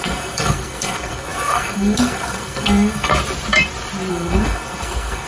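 Wooden chopsticks and a wooden spatula stirring a watery stir-fry of squash and glass noodles in a pan, with a scattering of sharp clicks against the pan over a faint sizzle.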